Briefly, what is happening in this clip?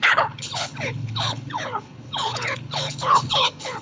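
Grey francolins calling. A long fast run of sharp, repeated call notes, a brief break.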